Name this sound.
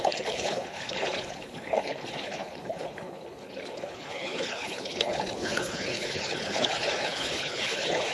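water lapping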